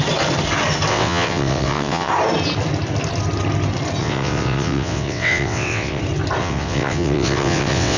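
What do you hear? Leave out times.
Thick curry gravy simmering in a nonstick pan and being stirred and scraped with a plastic spatula.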